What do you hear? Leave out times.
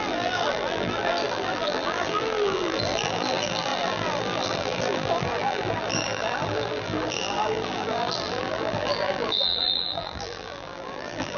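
Basketball dribbling and sneaker squeaks on a hardwood gym floor under steady crowd chatter in a large echoing hall.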